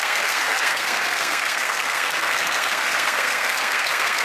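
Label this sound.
applause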